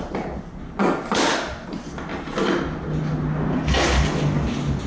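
Sharp knocks and scrapes of the front wheel being worked into place between the forks of a Kawasaki KLX125: a quick pair about a second in, a weaker one midway and another loud one near the end.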